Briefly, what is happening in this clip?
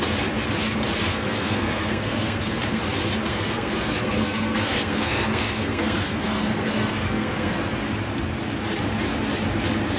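Paintbrush strokes rubbing paint onto wood panelling, a quick run of repeated brushing scrapes, over the steady hum of an electric fan heater.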